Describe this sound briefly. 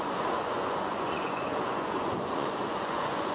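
Steady jet noise from a Cathay Pacific Cargo Boeing 747-8F's four engines as the freighter flies low on final approach with its landing gear down.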